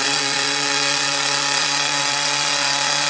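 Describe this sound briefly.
Portable fire pump's engine running steadily.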